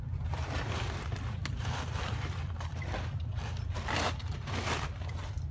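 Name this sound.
leaves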